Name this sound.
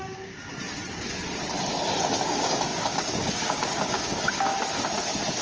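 train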